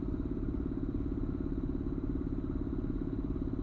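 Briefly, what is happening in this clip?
EU07 electric locomotive standing at a halt with its on-board auxiliary machinery running: a steady, even hum.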